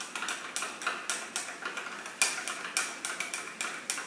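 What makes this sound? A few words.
spoon stirring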